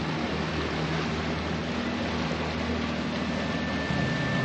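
Yamaha 242S jet boat under way: a steady engine drone with the rush of churning water from the jet wake.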